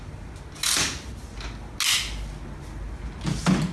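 Bugaboo Cameleon3 stroller's adjustable handlebar being moved and clicking into its height settings: three sharp plastic-and-metal clicks, the last with a dull knock.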